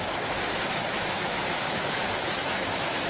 Bastendorf, Tandel, Luxemburg - Bastendorf, Am Haff, small stream Lann
Im Dorfzentrum auf einer kleinen Straße, die parallel zur Hauptdurchfahrtstsraße verläuft. Der Klang des kleinen, lebendigen Flusses Lann, der quer durch den Ort fliesst.
In the center of the town on a small street, parallel to the main street. The sound of the small, vivid stream Lann that flows through the town. In the background passing by traffic from the main street.